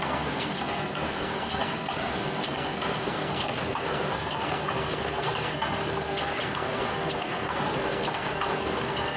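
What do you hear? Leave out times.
Adco 15D105 horizontal cartoner running in production: a dense, steady mechanical clatter with many sharp clicks.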